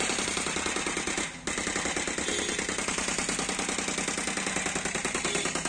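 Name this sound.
hydraulic breaker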